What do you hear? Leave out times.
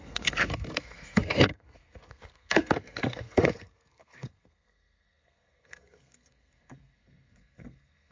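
Handling noise: bursts of rustling and sharp knocks as the camera is moved and set down on the wooden dock.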